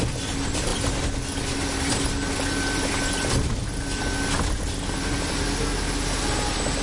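Scania Citywide city bus driving, heard from the driver's seat: the engine runs with a steady hum, and several short knocks and rattles come through, the loudest about three and a half seconds in.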